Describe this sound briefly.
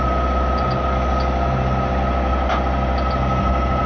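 Sailboat's engine running steadily while motoring, with a steady whine high above the drone.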